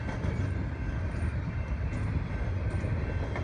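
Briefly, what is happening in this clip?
Double-stack intermodal container train passing close by: a loud, steady rumble of steel wheels rolling on the rails, with faint regular clicks as the wheels cross the rail joints.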